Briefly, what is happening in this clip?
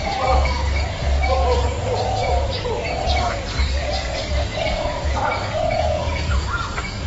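A man's repeated laugh-like hooting calls, made to scare monkeys away, with birds chirping.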